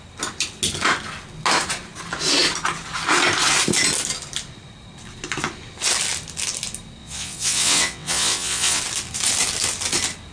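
Light plastic propellers clicking and clattering as they are handled and laid down, mixed with packaging rustling, in irregular bursts that stop shortly before the end.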